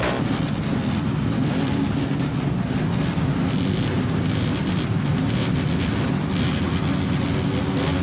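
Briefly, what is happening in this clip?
Motorcycle engine running loud through an open aftermarket exhaust, steady, with a ragged crackle.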